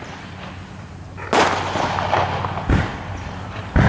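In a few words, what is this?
impacts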